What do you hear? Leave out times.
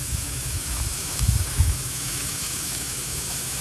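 Burger patties sizzling steadily on the hot cast-iron grate of a charcoal hibachi grill.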